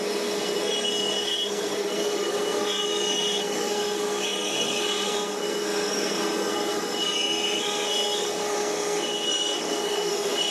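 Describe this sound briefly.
ShopBot CNC router running with its spindle whining over a steady rushing noise as the bit cuts.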